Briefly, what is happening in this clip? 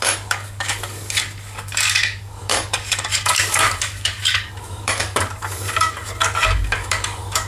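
Scattered clicks, taps and light clattering of small hard objects being handled off-camera while a plastic electrical back box is got ready for fitting, over a low steady hum.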